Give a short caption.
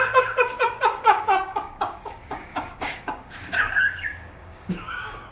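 Men laughing.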